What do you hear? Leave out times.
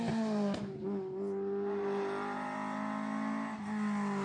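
Lada rally car engines revving hard, the pitch climbing and dropping over and over with gear changes and lifts off the throttle as the cars accelerate and slide past.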